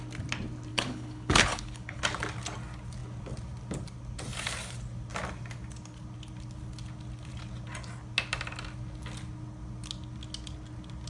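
Plastic handling sounds: an IV fluid bag's plastic overwrap crinkled and torn open, with scattered clicks and a brief tearing rustle about four seconds in. After that come sparser clicks as the bag's port is handled and spiked with the IV administration set.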